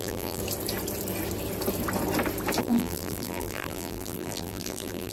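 Water trickling and dripping, with a few small splashes or drips standing out near the middle.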